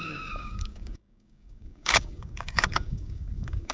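A short whistled note that fades out within the first second, then, after a moment of quiet, a series of sharp metallic clicks from a shotgun being handled.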